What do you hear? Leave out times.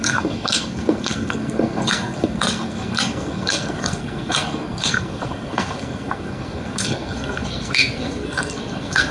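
Close-miked mouth sounds of a person chewing instant noodles.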